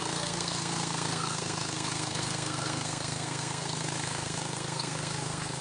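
Motorcycle engine of a tricycle (motorcycle with sidecar) running steadily with a rapid, even pulse as it rides along.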